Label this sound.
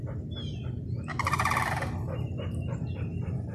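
crane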